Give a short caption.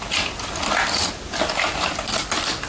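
Glossy cardboard jigsaw puzzle pieces clicking and rustling as a hand stirs them around in their cardboard box, in quick irregular clicks.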